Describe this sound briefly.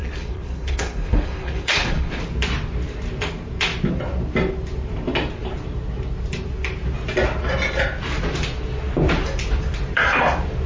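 Metal knocks and clatter as a stainless steel percolator coffee pot is set on a steel wood stove.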